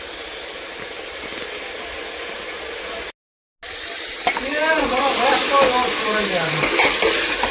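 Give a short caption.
Mutton rogan josh frying in a pot with a steady sizzle, while a spoon scrapes and knocks against the pot as the meat is stirred.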